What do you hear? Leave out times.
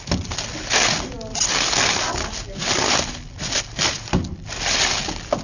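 Plastic shrink-wrap being torn and crinkled off a cardboard box in a run of irregular crackles.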